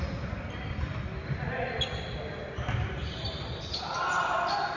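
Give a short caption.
Basketball being bounced on a hardwood gym floor during play, repeated sharp thuds echoing in a large hall.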